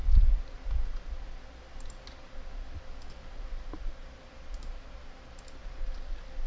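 Scattered clicks of a computer keyboard and mouse, a few every second or two, over a steady low hum.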